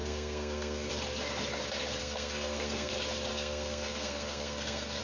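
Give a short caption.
Kitchen garbage disposal running with a steady motor hum while ice is ground in it to scour it clean, with scattered clicks over hot tap water running into the steel sink.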